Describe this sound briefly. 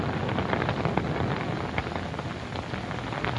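Burning brush piles crackling: a dense hiss full of sharp snaps and pops.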